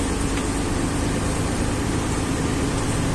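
Renault Trucks lorry's diesel engine running at a steady cruise, a constant low drone heard from inside the cab, with the even hiss of tyres on a wet road.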